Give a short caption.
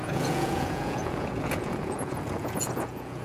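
Go-kart engine running steadily as the kart is driven around the track, heard from the driver's seat.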